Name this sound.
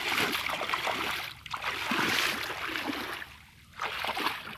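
water splashing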